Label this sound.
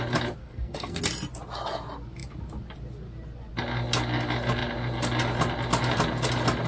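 sewing machine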